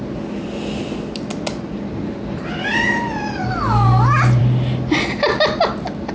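Domestic cat giving one long, wavering meow about two seconds in. A quick run of sharp clicks and taps follows near the end, louder than the meow.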